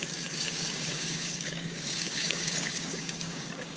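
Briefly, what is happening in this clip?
Water splashing and trickling as a small hooked warmouth is reeled up to the kayak and lifted from the pond, dripping.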